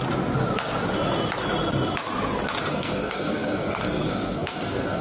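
Speedball rackets hitting the tethered ball in a fast rally: about nine sharp cracks, evenly spaced at roughly two-thirds of a second apart.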